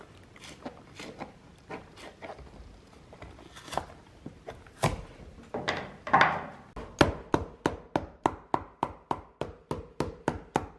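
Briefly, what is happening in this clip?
Shoemaker's hammer driving nails into a stacked leather heel base.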